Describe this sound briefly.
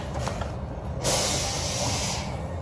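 Hand work deep in a car's engine bay while threading a starter's mounting stud: rustling and scraping as the arm rubs against hoses and covers, with a few light clicks, over a steady low hum.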